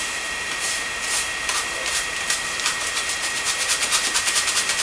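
Hand brush's bristles scratching back and forth over a gritty cellar floor: a few slow strokes at first, then from about three seconds in a quick, even run of strokes, about five a second.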